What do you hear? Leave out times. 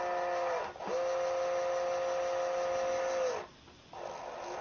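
Solarbotics 30:1 gear motor whining as it spins a Lego wheel, run in spells at varying speed.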